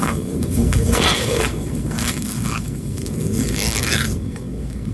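Clear plastic window of a pop-up insect enclosure crinkling and rustling in short bursts as a hand moves inside it.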